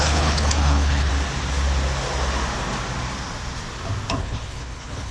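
Road traffic: a motor vehicle passing close by, its low engine rumble loudest about half a second in and then slowly fading. Two light clicks sound later on.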